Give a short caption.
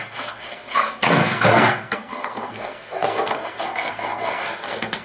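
Long steel spoon scraping and stirring thick chicken masala around an aluminium kadai, in many short irregular strokes against the metal.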